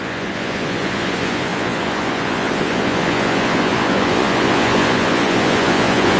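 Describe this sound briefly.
Wind blowing through grass and trees.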